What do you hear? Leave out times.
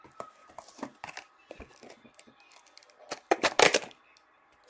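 A sealed trading-card box being handled and torn open by hand: crinkling and scraping of its plastic wrapping and cardboard in short clicks.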